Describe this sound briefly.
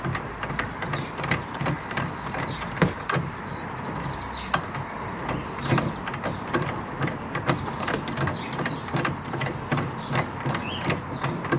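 Ratchet wrench with a 7 mm hex bit clicking as it winds out a rear brake caliper slide bolt.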